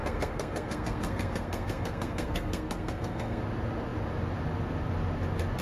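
A motor running steadily, with a rapid regular ticking of about seven ticks a second that stops about three seconds in and starts again near the end.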